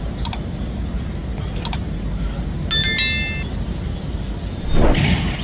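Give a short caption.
Two quick pairs of sharp clicks.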